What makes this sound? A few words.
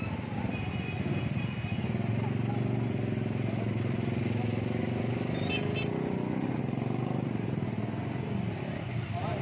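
motorcycle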